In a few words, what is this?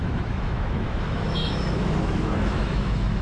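siren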